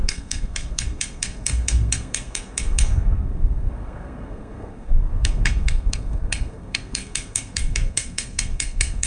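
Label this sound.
scissors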